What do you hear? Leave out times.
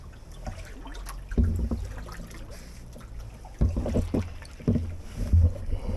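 Kayak paddle strokes.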